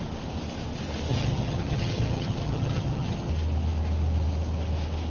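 Wind buffeting the microphone as a steady low rumble, with a faint rustling hiss over it, slowly growing louder.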